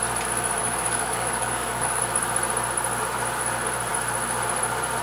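Milling machine spindle turning a 7/8-inch end mill at about 400–500 RPM, side-milling the end of a metal block. It makes a steady machine hum with a thin, high, constant whine above it.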